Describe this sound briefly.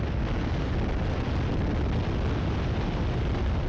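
2001 Ford Mustang GT's V8 engine running hard through an autocross run, loud, mixed with wind rushing over the microphone.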